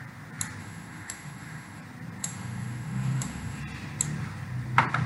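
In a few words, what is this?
computer mouse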